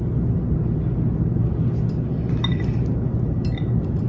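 A few light clinks of a metal spoon against a dish while deviled egg halves are being filled, the clearest about two-thirds of the way through with a short ring, over a steady low hum.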